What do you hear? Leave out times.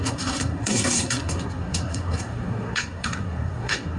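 A metal spoon clinking and scraping against plates and a bowl as food is dished out.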